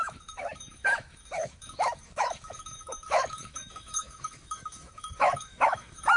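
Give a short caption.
Hunting hounds baying on a hare's trail.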